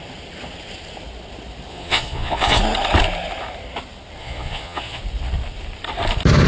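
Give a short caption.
A few short knocks and clatters.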